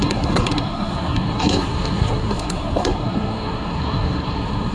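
Steady low rumble of an underground parking garage, broken by a few short sharp taps; the loudest comes right at the start, with smaller ones about half a second, a second and three-quarters and three seconds in.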